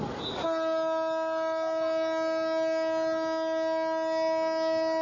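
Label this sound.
train horn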